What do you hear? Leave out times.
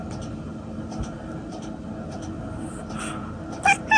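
A domestic cat gives a few short, quiet meows.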